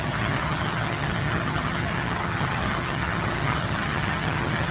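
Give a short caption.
Aquarium filter and pump running: a steady rush of water with a low, even hum.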